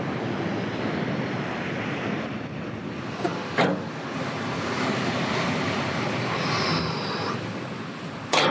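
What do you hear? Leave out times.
Steady rushing noise.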